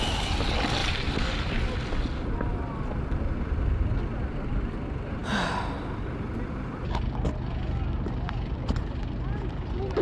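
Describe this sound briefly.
Electric drive motors and gearing of a motorized LEGO Technic McLaren P1 RC car, whining and rising in pitch as it accelerates hard, with tyre rumble on asphalt.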